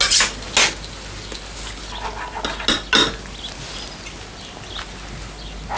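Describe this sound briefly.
Cutlery clinking and knocking against a dish.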